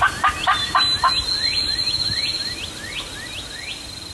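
A wild turkey gobbler gobbles once at the start, a rapid rattling burst of about ten notes lasting under two seconds. After it comes a string of fainter, falling whistled notes.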